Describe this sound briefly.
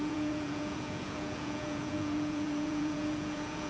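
SW BA 422 CNC horizontal machining center running with a steady whine.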